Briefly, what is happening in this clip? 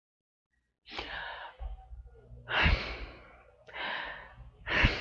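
A man laughing under his breath.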